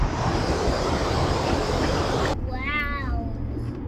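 Steady rushing of river water at a small waterfall, cutting off suddenly about two and a half seconds in to the low road hum inside a moving car, over which a drawn-out "wow" is heard.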